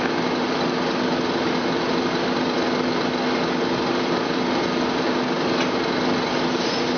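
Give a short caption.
Inside the cabin of a 1998 Nova Bus RTS transit bus: its Detroit Diesel Series 50 engine runs steadily at an unchanging pitch, under the continuous drone of the bus's air conditioning.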